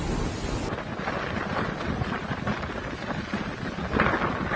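Storm noise of strong wind and heavy rain rushing on the microphone. The sound changes abruptly about half a second in, and two louder bursts come near the end.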